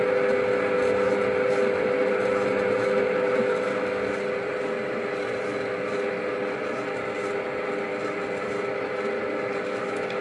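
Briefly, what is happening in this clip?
Starcrest stand mixer's electric motor running steadily, kneading yeast dough in its steel bowl.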